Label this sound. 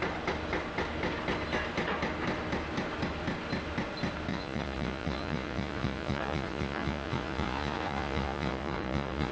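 hammer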